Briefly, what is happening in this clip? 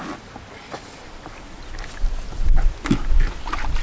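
Plastic buckets and lids being handled and set down, giving scattered hollow knocks and clicks.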